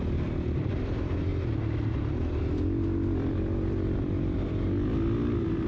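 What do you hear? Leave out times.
Dirt bike engine running at riding speed.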